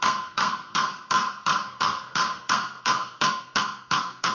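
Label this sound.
hammer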